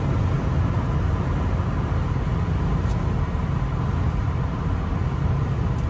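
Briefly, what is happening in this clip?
Steady cabin noise of a 2001 Nissan Maxima GLE cruising at freeway speed: a constant low rumble of tyres and engine with wind hiss over it, unchanging throughout.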